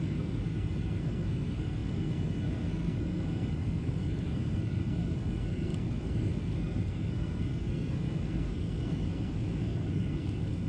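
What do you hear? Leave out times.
Steady cabin noise of a Boeing 737-800 descending for landing: a low rumble of airflow and its CFM56-7B turbofan engines heard from inside the cabin, with a few faint, steady high whine tones over it.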